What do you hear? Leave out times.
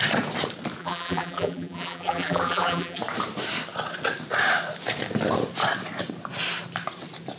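Boston terrier growling in rough play while biting at a hand, with many short, irregular snaps and scuffles.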